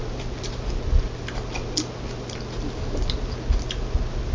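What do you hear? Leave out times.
A person chewing jalapeño slices close to the microphone: irregular small clicky crunches of chewing, with a few low bumps.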